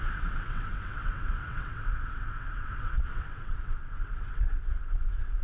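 Cross-country skis gliding fast in a snow track with a steady hiss, wind rumbling on the camera microphone, and a couple of short knocks.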